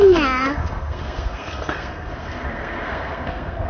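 A short, high vocal call that slides down in pitch right at the start, then a low uneven rumble like wind buffeting the microphone.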